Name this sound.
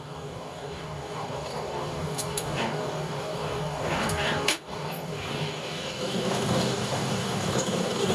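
lathe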